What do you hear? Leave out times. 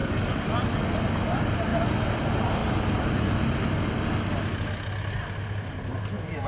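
A vehicle engine running with a steady low hum, under faint background voices.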